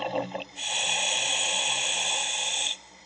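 Diver breathing in through a demand regulator: a steady hiss of about two seconds that cuts off sharply, heard over the diver communication line.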